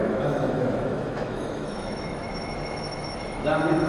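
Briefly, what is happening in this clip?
Indistinct voices of several men talking in a large, empty hall, with a faint steady high-pitched whine underneath.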